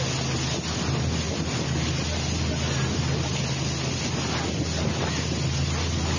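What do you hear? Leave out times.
Jet boat running at speed, its engine a steady low drone, with water rushing and spraying off the hull and wind buffeting the microphone.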